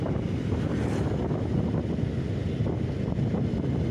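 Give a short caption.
Steady wind rush on the microphone of a moving motorcycle, with the bike's running and road noise underneath.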